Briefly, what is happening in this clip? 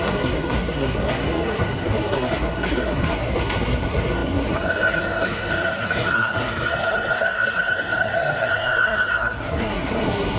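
Kawasaki R62 subway train running on elevated track.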